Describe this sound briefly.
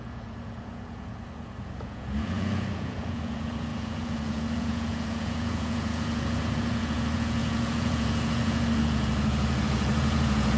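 Zenith Zodiac 601XL light aircraft taxiing after landing, its piston engine and propeller running steadily at low power.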